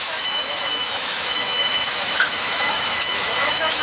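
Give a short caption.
Charcoal grill fire crackling and kebab meat sizzling along a long open grill, a steady noisy hiss with scattered sharp cracks. Crowd chatter runs faintly underneath.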